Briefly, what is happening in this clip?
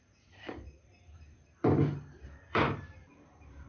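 A few sharp knocks of kitchen things being handled and set down on a wooden table.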